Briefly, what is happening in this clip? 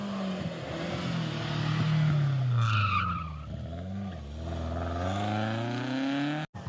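Classic rally cars driven hard through a tight hairpin, mainly a red Alfa Romeo coupé, engines revving up and down with the gear changes and throttle.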